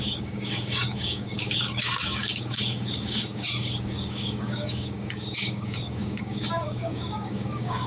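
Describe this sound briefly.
Crickets chirring steadily at a high pitch.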